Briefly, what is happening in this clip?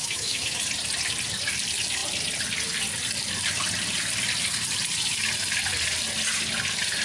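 Hot oil in a large wok sizzling steadily with dense fine crackling as a batch of round battered cakes deep-fries.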